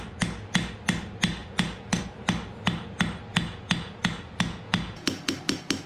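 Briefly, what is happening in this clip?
Hand hammer forging a red-hot wrought-iron and steel axe head on an anvil.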